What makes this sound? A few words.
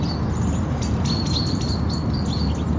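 songbird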